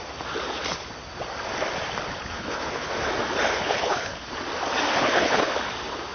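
Small waves washing onto a sandy shore, the surf swelling and fading every second or two, with wind over it.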